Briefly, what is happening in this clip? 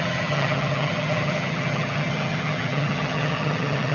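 The Case four-cylinder turbo diesel engine of a 2003 Case 580 Super M backhoe, running steadily under hydraulic load as the stabilizers and backhoe boom are worked. Its note shifts down and up several times.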